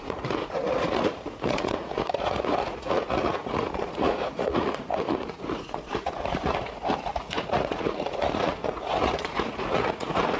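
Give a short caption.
Close-miked ice eating: shaved ice and foam ice being bitten and chewed, a dense, unbroken run of crisp crunches and crackles from two eaters layered together.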